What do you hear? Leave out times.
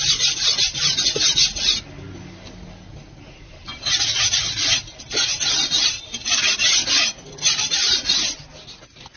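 Steel cleaver blade being hand-sharpened: rapid rasping strokes of a hand tool on the steel.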